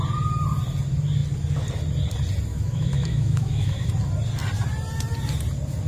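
Newborn kitten giving two short, thin mews, the first rising in pitch then holding, the second about four and a half seconds in, over a steady low hum.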